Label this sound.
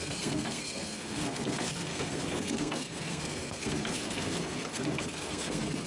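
stamping press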